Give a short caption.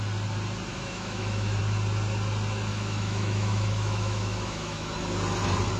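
JCB backhoe loader's diesel engine running at work, a steady low hum that swells and eases as the machine takes load.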